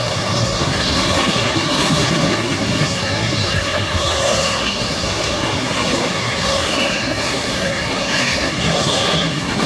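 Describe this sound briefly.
Double-stack intermodal freight train rolling past at close range: steel wheels on rail with a steady rumble and clickety-clack, and high squealing tones that slide down in pitch over and over as the cars go by.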